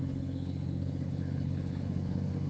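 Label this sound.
diesel locomotive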